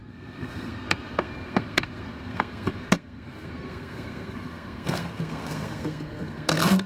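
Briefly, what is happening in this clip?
Self-built Chinese diesel heater running in a hard case, a steady drone with a faint whine that drifts slightly lower.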